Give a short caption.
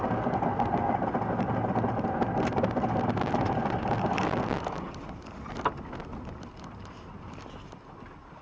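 Road and engine noise of a car heard from inside the cabin as it drives.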